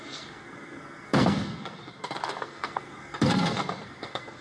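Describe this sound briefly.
Aerial fireworks bursting overhead.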